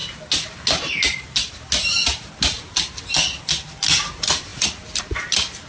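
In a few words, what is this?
paper towel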